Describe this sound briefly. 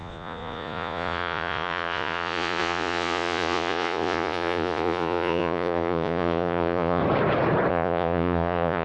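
BAE Hawk T1 jets flying low passes, their turbofan engines giving a rushing jet noise.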